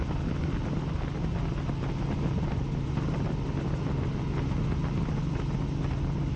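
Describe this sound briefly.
Helicopter in flight: the steady, loud drone of its engine and rotors, with a strong low hum and a faint high whine, unchanging throughout.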